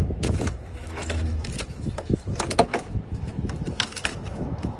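Car keys jangling and a string of small clicks and knocks as a car door is unlocked and opened, over a low steady rumble.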